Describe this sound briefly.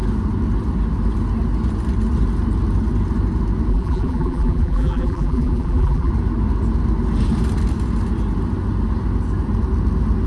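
Boeing 737-800 cabin noise during taxi, heard from inside over the wing: a steady low rumble from the CFM56-7B engines at taxi power as the airliner rolls along the taxiway.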